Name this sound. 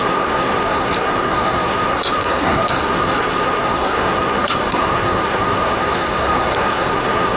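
mouth sounds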